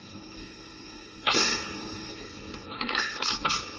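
Weihrauch HW100 .22 pre-charged air rifle firing: a sharp report about one and a half seconds in, then near the end a quick run of clicks and two more sharp cracks.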